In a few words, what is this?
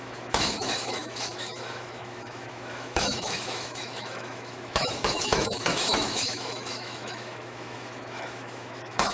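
punch bag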